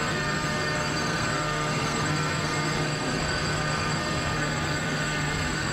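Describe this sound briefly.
Model airplane's motor and propeller heard from its onboard camera: a steady multi-tone whine over rushing air.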